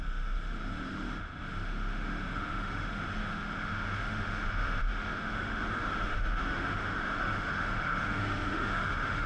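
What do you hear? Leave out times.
Pit bike's small single-cylinder engine running under way, revving up several times as it pulls through the gears, with wind rushing over the helmet-mounted microphone.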